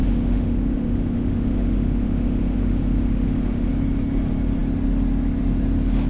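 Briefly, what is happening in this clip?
Steady low hum of a car heard from inside the cabin, engine and road noise droning evenly with no distinct events.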